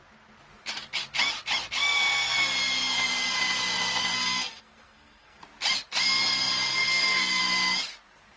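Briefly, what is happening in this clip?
Electric drill with a step drill bit boring the centre hole of a clamped wooden pulley blank. Short trigger bursts come first.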